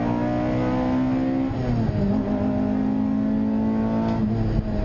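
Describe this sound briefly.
Honda Civic's 1.8-litre four-cylinder engine racing, heard from inside the cabin.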